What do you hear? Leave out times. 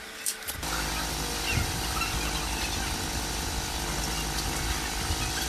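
A Japanese yanagiba knife blade being stroked back and forth on wet fine whetstones, a steady scraping of steel on stone.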